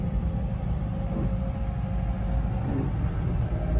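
Engine and road noise heard from inside a moving vehicle's cabin: a steady low rumble with a faint hum, growing a little louder near the end.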